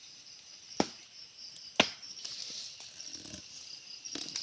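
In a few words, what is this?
machete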